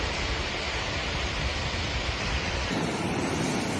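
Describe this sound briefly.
Steady rushing noise of floodwater and heavy rain.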